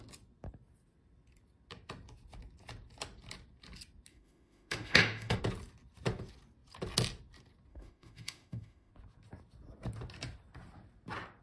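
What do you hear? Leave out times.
Small screwdriver working out the battery screws in a laptop's opened plastic base, with irregular light clicks and taps of metal tool and screws against the case.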